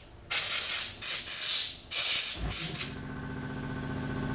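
Several short, loud hissing blasts of a compressed-air spray gun blowing cleaner through a dirt bike fork's base valve to clean it out. Near the end the blasts stop and a steady, even-pitched motor hum starts and slowly grows louder: the shop air compressor kicking on.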